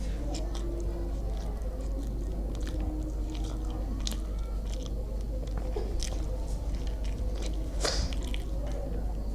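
Close-up mouth sounds of a person eating pav bhaji: chewing soft pav bread dipped in bhaji, with wet, scattered smacking clicks and one louder click about seven and a half seconds in.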